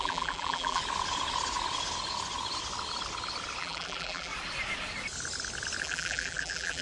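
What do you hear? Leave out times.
Chorus of trilling frogs and insects: several steady, rapidly pulsing calls at different pitches overlap.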